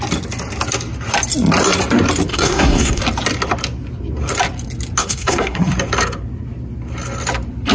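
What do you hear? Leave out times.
Keys on a lanyard jangling, with clicks and rattles from a motel room door's lock and lever handle as the door is unlocked and pushed open.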